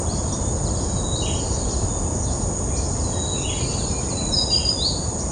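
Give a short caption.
Rural field ambience: insects keep up a steady high-pitched drone while birds give frequent short chirps and whistles, over a low steady rumble.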